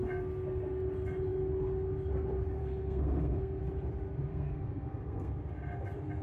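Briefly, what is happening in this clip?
Electric multiple-unit train heard from inside the carriage by the doors, its traction motors whining in several tones that rise steadily in pitch as it accelerates away from a station, over a steady rumble of wheels on rail.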